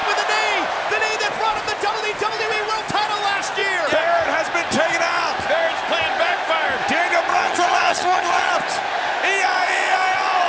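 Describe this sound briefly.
A huge stadium crowd cheering and shouting without a break, with scattered sharp slams and knocks from wrestlers and steel ladders hitting the ring.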